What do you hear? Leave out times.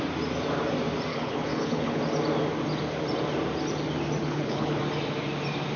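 Steady low engine hum, its pitch drifting slowly up and down, over a faint hiss.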